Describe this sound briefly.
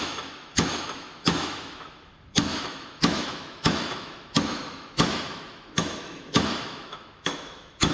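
Hammer blows on metal parts of a ZF 16S 221 truck gearbox during assembly, each blow ringing briefly.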